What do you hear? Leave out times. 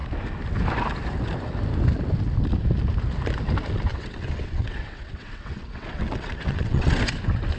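Mountain bike descending a dirt forest trail: steady wind rumble on the camera's microphone and tyre noise, with frequent sharp clicks and knocks from the bike rattling over bumps.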